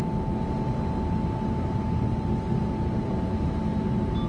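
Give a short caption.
Steady low rumble of outdoor city background noise.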